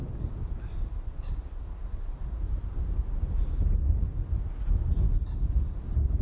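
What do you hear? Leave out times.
Wind buffeting the microphone.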